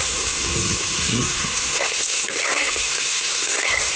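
Fenugreek seeds sizzling in hot sesame oil in a clay pot, stirred with a coconut-shell ladle. There is a steady hiss, with a few sharp crackles about two seconds in.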